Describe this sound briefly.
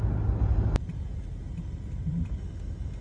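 Low road and engine rumble inside the cabin of a moving Toyota.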